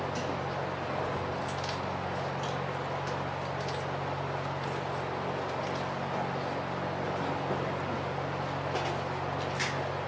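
Steady room noise: a low, even electrical-sounding hum under a broad hiss, with a few faint clicks, the clearest about nine and a half seconds in.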